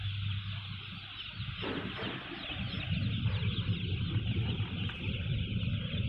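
Hundreds of newly hatched chicks peeping all at once, a dense, continuous high chirping, over a low steady machine hum. About one and a half seconds in, a deeper rumble joins the hum.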